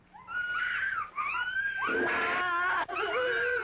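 A woman screaming in a series of high, drawn-out cries that rise and fall in pitch, with a rougher, harsher scream about two seconds in.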